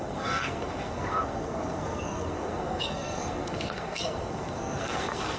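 Several short bird calls over a steady low background rumble: brief squawks and chirps come and go every second or so. A single sharp click sounds about three and a half seconds in.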